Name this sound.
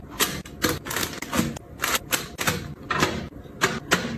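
items on shelf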